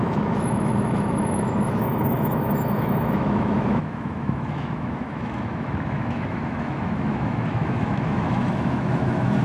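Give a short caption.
Bus engines running on a snowy road, with tyre noise.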